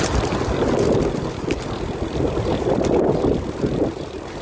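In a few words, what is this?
road traffic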